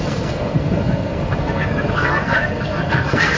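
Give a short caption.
Farm fowl calling.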